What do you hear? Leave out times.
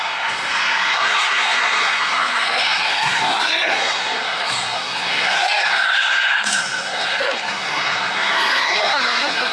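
Indoor volleyball play in a large echoing hall: the ball being struck again and again, shoes squeaking on the court floor, and players and spectators shouting.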